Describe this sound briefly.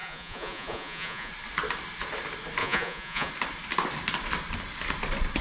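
Scattered clinks and knocks of dishes and metal utensils on a tiled floor, with brief voices now and then.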